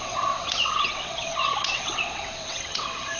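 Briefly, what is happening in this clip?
A steady chorus of animal calls in the forest.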